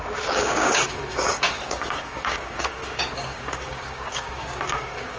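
Eating sounds: scattered light clicks and taps of utensils on a plate, with a brief louder burst of noise about half a second in.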